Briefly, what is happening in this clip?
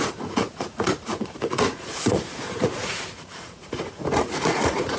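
Scissors cutting the packing tape on a cardboard box and the box flaps being worked open: scattered sharp clicks and knocks.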